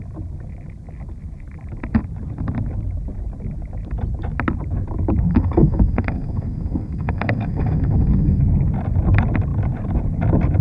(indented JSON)
{
  "title": "stump tree, Vyzuonos, Lithuania",
  "date": "2019-09-23 17:20:00",
  "description": "dead tree listening with contact mics",
  "latitude": "55.58",
  "longitude": "25.47",
  "altitude": "111",
  "timezone": "Europe/Vilnius"
}